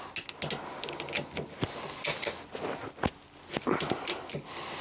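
Irregular light metal clicks and taps from hand work on a bronze steam valve: a socket on the flange nuts and the valve spindle being handled in its gland. The sharpest tap comes a little past two seconds in.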